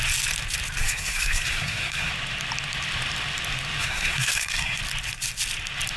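Sledge runners hissing and crackling over snow on a downhill run, with scattered sharp clicks and a steady low rumble underneath; one sharper click about four and a half seconds in.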